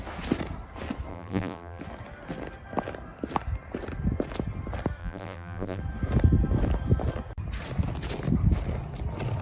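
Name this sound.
footsteps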